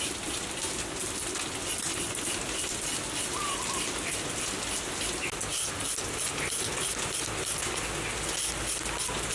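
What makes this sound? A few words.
frying food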